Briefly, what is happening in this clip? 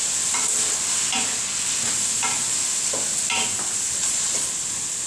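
Garlic and onion sizzling in oil in an aluminium pan, stirred with a wooden spatula that scrapes and knocks on the pan now and then.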